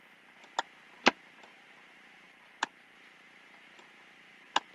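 Four sharp, isolated clicks of a computer mouse at uneven intervals, the second the loudest, over near silence.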